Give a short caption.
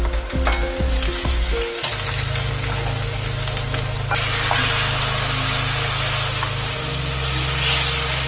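Onions and chunks of meat sizzling in hot oil in a kazan while a wooden spoon stirs them, with a few light clinks of the spoon against the metal pot.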